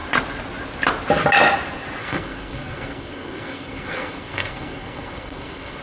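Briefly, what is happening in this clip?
Wooden bed-frame parts being knocked together during assembly: scattered single wooden knocks.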